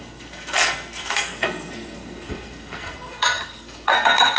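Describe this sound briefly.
Metal fork whisking egg with honey and garlic in a small ceramic bowl.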